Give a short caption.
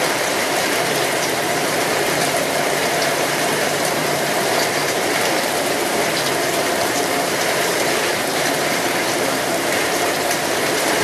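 Steady rain falling, an even, unbroken hiss of many drops with no thunder or breaks.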